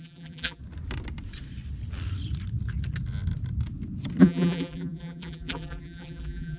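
Scattered clicks and light rattles of a fishing rod, reel and tackle being handled by hand, with one louder knock about four seconds in, over a low steady rumble.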